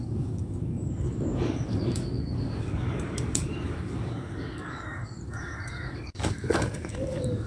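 Woodland birds calling and singing, with occasional sharp clicks and pops from a burning wood campfire, the loudest pop about three and a half seconds in.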